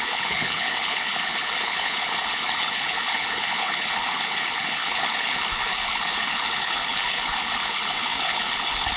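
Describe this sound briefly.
Steady rush of running water at an even level.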